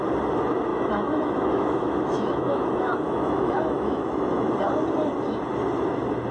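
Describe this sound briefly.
Cabin noise of an AREX 1000 series express train running.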